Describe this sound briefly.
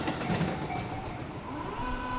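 Tobu Tojo Line electric commuter trains passing a Japanese level crossing.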